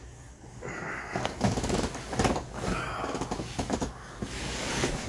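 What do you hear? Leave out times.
Handling noise from a camera being moved about: irregular rustling and brushing, with many light clicks and knocks.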